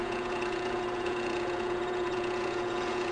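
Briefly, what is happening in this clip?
Central Machinery benchtop metal lathe running steadily with a constant motor whine.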